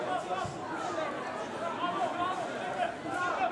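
Several people's voices calling out and chattering at once, with no words clear enough to make out.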